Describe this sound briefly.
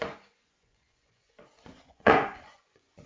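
Scissors snipping through white paper in a few short cuts.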